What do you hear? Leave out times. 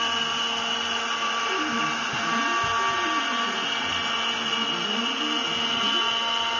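An Inventables CNC router is carving a bottle-opener outline into a wood board. The spindle gives a steady high whine. Under it, a lower motor pitch glides up and down over and over as the stepper motors speed and slow the gantry along the curves.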